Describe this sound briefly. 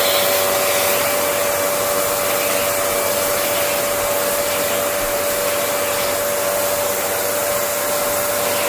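A 2007 Hoover WindTunnel Twin Chamber bagless upright vacuum (U5760-920) runs steadily on its Maytag-built motor: a constant, even-pitched motor whine over rushing air.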